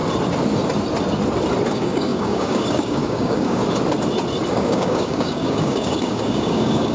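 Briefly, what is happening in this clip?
Puffing Billy narrow-gauge steam train running, heard from aboard an open carriage: a steady rattle and clatter of the carriages and wheels on the track, dotted with small clicks.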